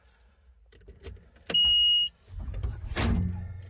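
Bobcat 763 skid steer at key-on: a single loud, steady, high warning beep of about half a second, then a low rumble with a sharp clunk as the diesel engine is turned over to start.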